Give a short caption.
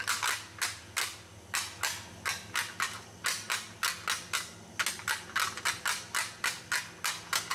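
Deer rattling imitating sparring bucks.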